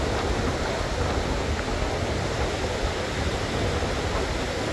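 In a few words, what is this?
surf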